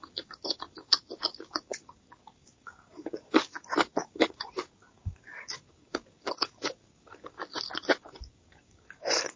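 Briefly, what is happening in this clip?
Close-miked eating sounds: crunchy bites and wet chewing of rice wrapped in seasoned laver and green onion kimchi, the crackles coming in dense clusters.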